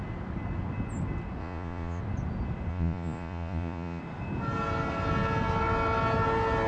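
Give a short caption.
Nathan P3 air horn on an EMD SD45 diesel locomotive sounding the grade-crossing pattern as the train approaches.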